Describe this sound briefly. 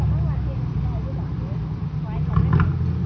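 A small dump truck's engine running as the truck drives off.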